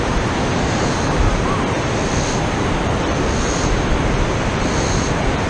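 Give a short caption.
Outdoor wind noise on the microphone.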